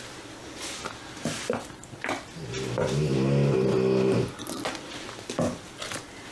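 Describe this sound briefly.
Plastic squeeze bottles of acrylic paint being squirted onto a canvas: wet squelches and clicks.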